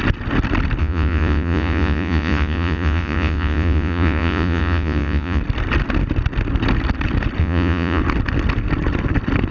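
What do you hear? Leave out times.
ATV (quad bike) engine running steadily while the machine rides a rough gravel track, with frequent short knocks and rattles from the bumps.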